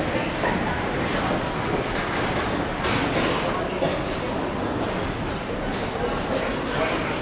Tube station, Bond Street, Londres, Royaume-Uni - Bond Street
Inside the tube station, zoom H6